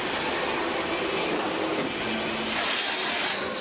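QTJ4-30C cement hollow block making machine running: a steady mechanical din from its motor and conveyor drive, with a short hum partway through and a louder rushing stretch about three seconds in.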